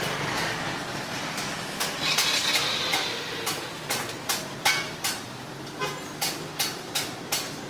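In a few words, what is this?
knocking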